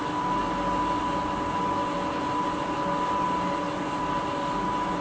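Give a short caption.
Montmartre funicular's hoist machinery running steadily: an even machine drone with a steady high hum and several lower hum tones beneath it, over a low rumble.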